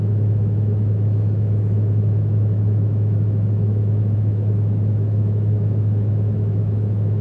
neoscenes: at 6000 meters, overflight
2 December 2011, 15:37